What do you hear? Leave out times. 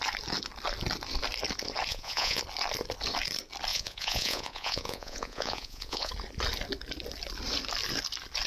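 German Shepherd dog chewing and tearing at a strip of meat, picked up by a microphone close to its mouth: a dense, unbroken run of irregular sharp bites and chews.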